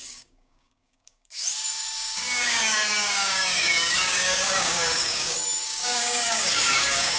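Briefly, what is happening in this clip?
Cordless DeWalt 20V angle grinder with a 4½-inch cut-off wheel cutting through sheet steel: a loud hiss with a whine whose pitch wavers as the wheel bites into the metal.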